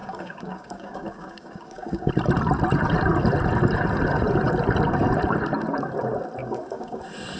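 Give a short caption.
Underwater water noise around a diver's camera, rising into two long stretches of rushing water, each ending with a brief higher hiss.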